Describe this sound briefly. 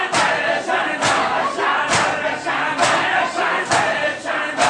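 Men performing matam, striking their bare chests with open hands in unison.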